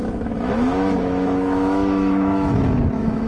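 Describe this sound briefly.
CRRC Pro GP50R 50cc two-stroke petrol engine on a radio-control plane in flight, its pitch swelling and falling as the plane passes and the throttle changes.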